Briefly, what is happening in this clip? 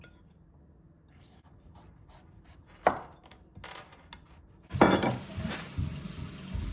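A chef's knife cutting through raw pumpkin and knocking on a wooden cutting board in a string of separate chops.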